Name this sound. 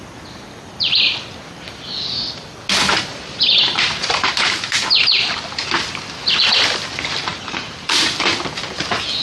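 bird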